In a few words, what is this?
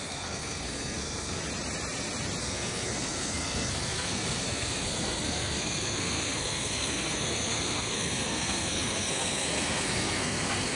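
rushing water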